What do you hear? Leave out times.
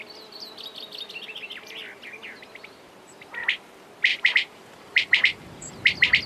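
Male common quail calling.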